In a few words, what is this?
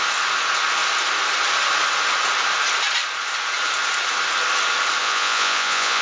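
wood lathe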